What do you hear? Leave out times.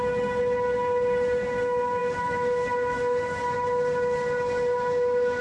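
Newag Dragon electric locomotive pulling away with a loaded coal train.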